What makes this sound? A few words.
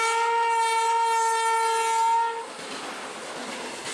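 train horn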